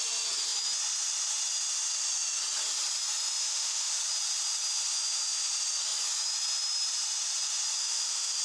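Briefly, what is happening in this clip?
Handheld electric drill running steadily as its bit cuts a series of holes through a thin steel plate: a steady high motor whine over a hiss.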